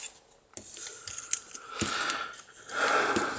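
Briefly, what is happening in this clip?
Blue painter's tape being peeled off a circuit board and crumpled, with a few light clicks from the board being handled.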